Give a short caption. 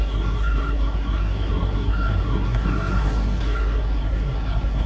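Tandem dump truck backing up, its backup alarm beeping steadily over diesel engine rumble.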